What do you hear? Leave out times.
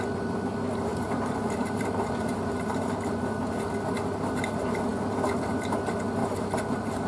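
Blomberg WNF9448 front-loading washing machine tumbling its load during the conditioner rinse: a steady motor hum as the drum turns, with water and clothes sloshing.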